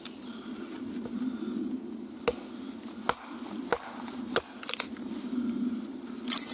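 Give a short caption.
Husqvarna hand axe splitting small pieces of wood on a chopping stump. The blade chops into the wood again and again with about a dozen sharp, irregularly spaced strikes, and the wood cracks as it splits.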